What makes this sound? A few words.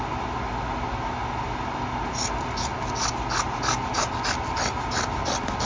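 scissors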